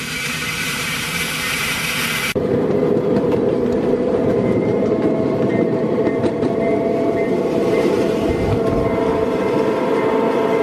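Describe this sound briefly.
Wedge snow plow on a ride-on scale railroad, pushed by a miniature diesel-style locomotive, scraping and crunching through icy snow on the track. It grows steadily louder as it comes closer.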